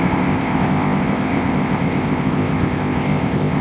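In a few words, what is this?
machine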